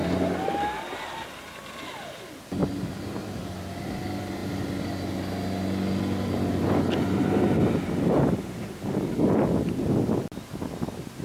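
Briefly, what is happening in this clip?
Off-road 4x4's engine running at low revs as it crawls through a gully.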